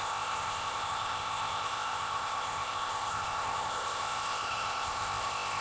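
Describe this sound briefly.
Hot air rework station blowing steadily through its nozzle onto a phone circuit board, a constant airflow hiss with a faint steady whine. It is heating the solder under a mini USB charging port to free the port for removal.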